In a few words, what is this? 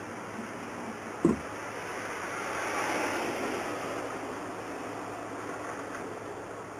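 road traffic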